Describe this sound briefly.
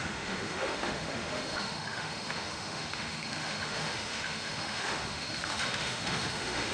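Demolition machinery at work: a heavy engine running under a high steady whine that comes and goes, with rubble crunching and scraping.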